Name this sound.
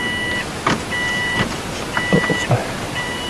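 car chime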